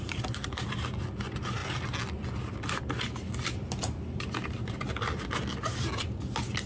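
Paper and plastic packaging being handled: a busy run of rustling, scraping and crinkling, with a few sharp clicks, as album contents and photocards are unpacked and sorted by hand.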